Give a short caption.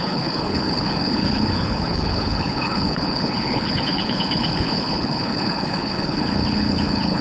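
Steady, high-pitched insect chorus.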